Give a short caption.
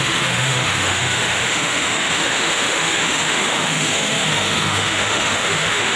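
Heavy tropical rain pouring steadily onto a flooded road.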